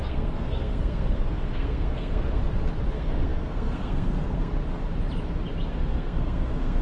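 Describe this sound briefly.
Vehicle travelling, a steady rumble with heavy wind buffeting the microphone.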